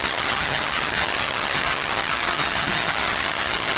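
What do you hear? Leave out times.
Water rushing steadily down a narrow, steep stone irrigation channel, with a few soft low thumps.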